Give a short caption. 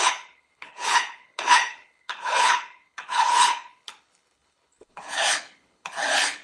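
A hand file rasping across a rusty iron crank handle clamped in a vise.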